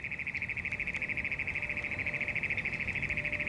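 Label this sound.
animal chorus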